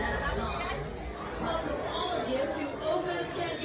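Crowd chatter: many people talking at once in a busy, echoing bar room, with no single voice standing out.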